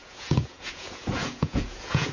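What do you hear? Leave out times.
Irregular knocks and thumps of someone walking through an old house with wooden floors: footsteps on the floorboards and small bumps, one sharper knock late on.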